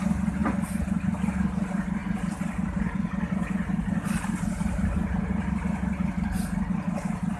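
Fishing boat's engine running steadily, a low throb with a fast, even pulse.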